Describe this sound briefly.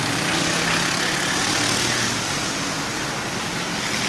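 Road traffic noise: the steady rush of cars passing on a busy city street.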